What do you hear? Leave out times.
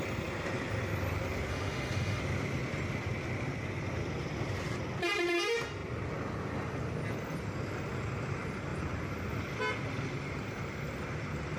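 Mountain-road traffic at a hairpin bend.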